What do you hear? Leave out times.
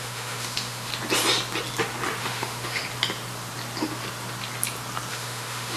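Biting into and chewing crunchy Korean fried chicken wings close to the microphone: scattered small crunches and mouth sounds.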